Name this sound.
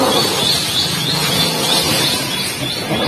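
bird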